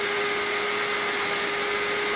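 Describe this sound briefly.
Vehicle engine held at high revs in a steady, high-pitched drone, its pitch creeping slowly upward, over a constant rush of noise.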